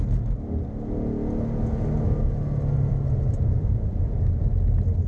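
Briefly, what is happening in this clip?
2015 Ford Mustang GT's 5.0-litre V8 engine being driven hard through an autocross course, its pitch rising and falling as the driver accelerates and lifts off between cones.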